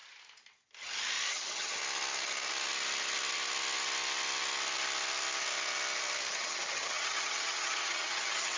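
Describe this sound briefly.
Bosch heavy-duty rotary hammer drill boring into a brick wall with a 16 mm bit, drilling a ring of holes around a marked circle to break through the wall.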